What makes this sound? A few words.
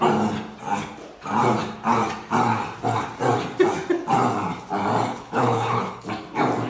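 puppy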